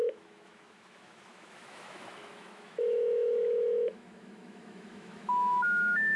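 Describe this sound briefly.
Telephone tones over a soft hiss.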